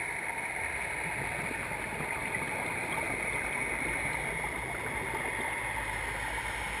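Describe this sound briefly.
A dive boat's engine and propeller heard underwater from overhead.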